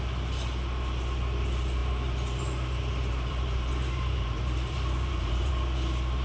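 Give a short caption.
A steady low mechanical hum, like a motor or pump running, slowly growing a little louder, with a few faint clicks over it.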